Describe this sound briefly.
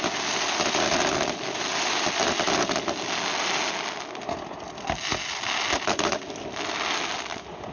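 Fireworks display: a loud, near-continuous barrage of aerial shells bursting.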